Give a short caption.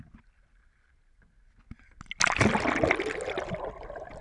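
A few splashes.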